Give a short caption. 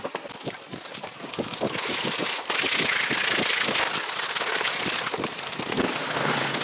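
Sharp clicks and knocks of a plastic jet ski cover being handled.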